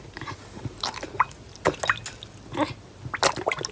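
A dog splashing its muzzle in a bowl of water: irregular wet slaps and drips, coming thicker in the second half.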